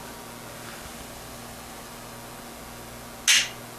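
A single sharp click about three and a half seconds in as the Drake L-4B linear amplifier's front-panel switch is flipped to the high-voltage position, over a faint steady low hum.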